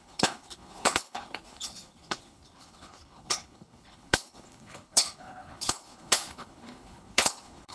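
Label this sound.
forging hammer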